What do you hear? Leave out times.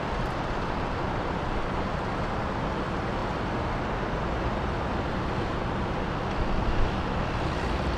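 Freight train of covered hopper cars rolling past: a steady rumble and clatter of steel wheels on the rails.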